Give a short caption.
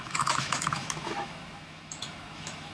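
Computer keyboard typing.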